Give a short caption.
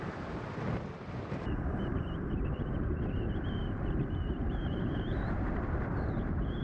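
Wind buffeting the microphone of a camera on a moving e-bike.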